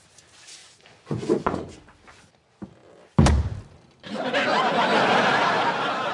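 One hard thunk, as the butt end of a wooden pool cue rams into the wall behind the player on the backswing, then a long wash of studio audience laughter.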